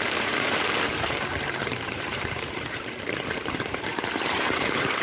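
Heavy rain falling on wet pavement, a steady hiss of water, with a few sharper taps in the second half.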